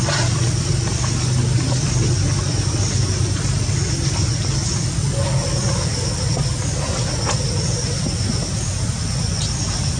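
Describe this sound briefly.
Outdoor ambience: a steady low rumble with insects chirping in a high, pulsing tone, and a few faint clicks.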